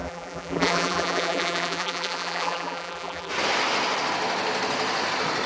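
A dense, rapid mechanical rattle from engine-driven machinery, cutting in abruptly about half a second in and changing character again a little past the middle.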